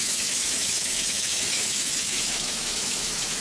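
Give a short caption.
Heavy rain falling steadily.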